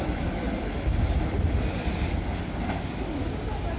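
Low rumble of an ETR 600 Frecciargento high-speed train running away down the track, with a steady, pulsing high-pitched chirr over it.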